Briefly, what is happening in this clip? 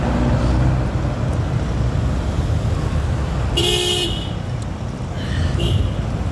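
Road traffic heard from a moving bicycle.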